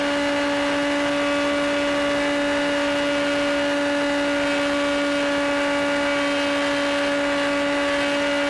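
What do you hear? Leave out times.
Model airplane's motor and propeller, close to the onboard camera, throttling up for takeoff.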